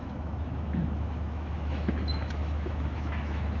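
Outdoor ambience with no voices: a steady low rumble, with a few faint clicks and knocks about two seconds in.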